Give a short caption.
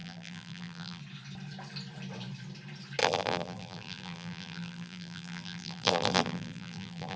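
Steady low hum and hiss, broken by a few sharp metal clatters and clicks as cookware is moved on a gas stove.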